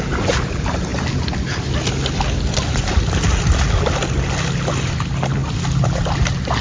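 Light, scattered splashing of feet wading and running through shallow river water, over a steady low hum.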